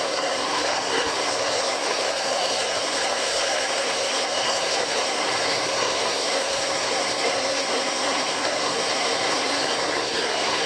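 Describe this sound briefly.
Milling machine running with its face mill taking a deeper cut across a rough metal casting: a steady machining noise over the machine's running hum.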